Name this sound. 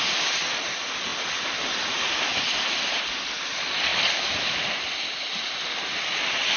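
waves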